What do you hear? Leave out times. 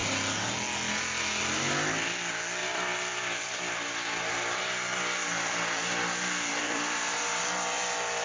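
High-powered competition pulling-tractor engine running at the sled. It idles unevenly.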